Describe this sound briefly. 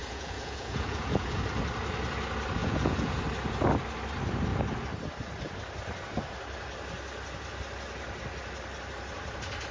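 Grapple truck's engine idling steadily, picking up in several louder stretches.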